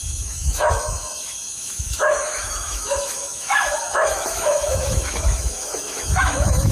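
A dog barking, single barks spaced a second or more apart, about five in all. A low rumble on the microphone grows louder near the end.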